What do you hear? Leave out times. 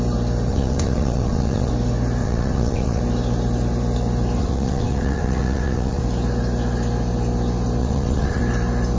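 Aquarium filter pump running with a steady low hum and faint water movement.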